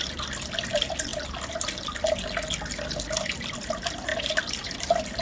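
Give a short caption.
Aquarium water trickling and bubbling steadily, with a constant patter of small drips and splashes.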